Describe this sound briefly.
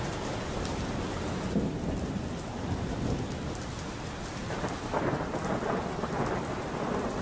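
Heavy, steady downpour with rolling thunder that swells and fades in several long rumbles.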